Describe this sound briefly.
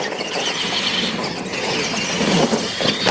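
Radio-controlled monster trucks racing side by side on a dirt track, their motors whining and tyres churning the dirt.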